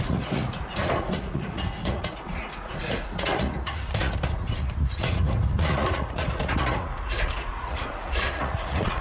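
Climbing an aluminium extension ladder: irregular knocks, clanks and scuffs of shoes and hands on the metal rungs, over a low rumble.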